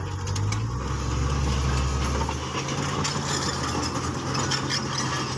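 Komatsu crawler bulldozer's diesel engine running steadily as the machine crawls over rocky fill. The deepest part of the engine hum drops away about two and a half seconds in.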